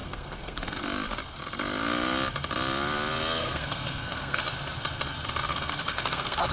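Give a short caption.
Dirt bike engine heard up close from the moving bike, the throttle opened and closed again and again so that its pitch keeps rising and falling over a steady rush of noise.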